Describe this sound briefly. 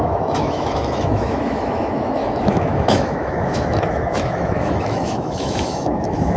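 Steady low rumble of road traffic, with a few sharp clicks.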